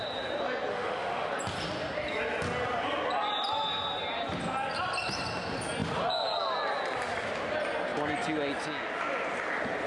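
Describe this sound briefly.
Volleyball rally in a gymnasium: players and onlookers shouting and calling over one another, echoing in the hall, with sharp hits of the ball and several short, high sneaker squeaks on the hardwood court.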